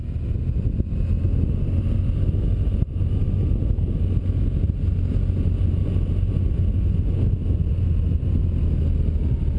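BMW R1200GS flat-twin engine running at a steady road speed, mixed with heavy wind rumble on the bike-mounted microphone. A single sharp click sounds about two and a half seconds in.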